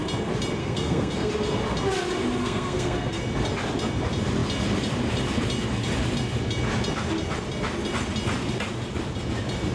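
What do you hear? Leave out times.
Loaded centerbeam freight cars rolling past, their wheels clacking over the rails, while the crossing's cast-iron WRRS mechanical bell rings with steady, rapid strokes.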